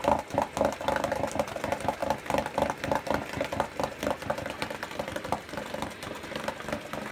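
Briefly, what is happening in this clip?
1985 Mariner 4 hp two-stroke outboard motor, Yamaha-built, running steadily with its leg in a bucket of water, its carburettor freshly cleaned.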